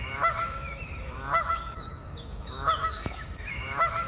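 Goose honking repeatedly, a short call about once a second, with fainter high chirps of small birds partway through.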